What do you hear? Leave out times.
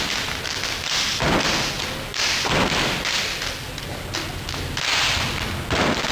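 Step team stepping: boots stomping on a wooden stage along with hand claps and slaps, in rhythmic volleys of sharp hits broken by short pauses.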